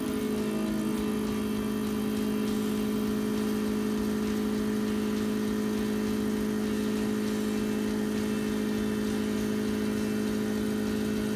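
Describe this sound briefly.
Walter indexable 45° chamfer milling cutter with tangential LNHU inserts cutting along a metal workpiece on a horizontal milling machine's spindle.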